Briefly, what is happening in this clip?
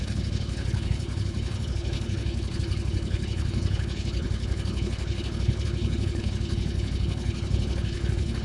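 V-twin small engine starting up on freshly replaced spark plugs.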